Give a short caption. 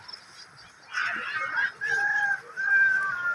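A bird calling.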